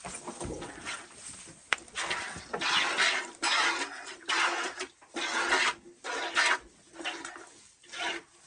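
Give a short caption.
A cow being milked by hand: milk squirting from the teats into a plastic bucket in rhythmic spurts, with a few brief pauses.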